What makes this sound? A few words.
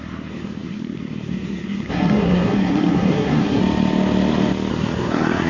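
go-kart engine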